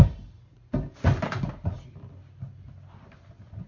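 A large inflatable ball thudding as it is thrown and bounces off the floor and things in the room: one loud hit just after the start, then four quicker, smaller knocks about one to two seconds in.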